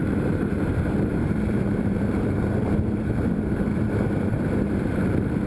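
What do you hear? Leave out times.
Electric motor and propeller of a GWS Slow Stick RC airplane droning steadily in flight, recorded by the camera on board, with the rush of air over the plane.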